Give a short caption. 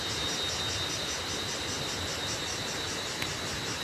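Insects chirping in a rapid, even, high-pitched pulsing.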